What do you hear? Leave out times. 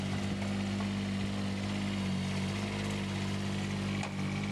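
The three-cylinder Kubota diesel of a 2003 Bobcat 316 mini excavator runs steadily while the boom, stick and bucket are worked. Its note shifts slightly a few times, and a few sharp clanks come through.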